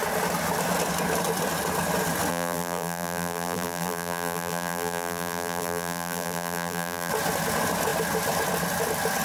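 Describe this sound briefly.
Electric chestnut-peeling machine running steadily: a motor hum under a dense rattle of chestnuts tumbling and grinding in the spinning bowl while the shells and inner skins are stripped off and sprayed out of the chute.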